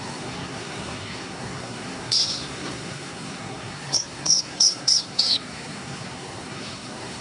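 A small bird chirping, high and short: one chirp, then a quick run of five about three to four a second, over a steady background hiss.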